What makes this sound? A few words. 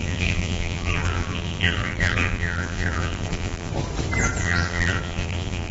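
bird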